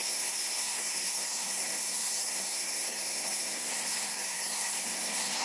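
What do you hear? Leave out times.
Sawmill band saw running steadily: a continuous machine whine with a strong high hiss.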